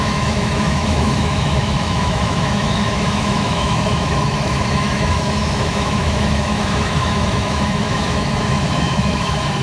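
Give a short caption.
Long iron-ore freight train's wagons rolling past on the rails.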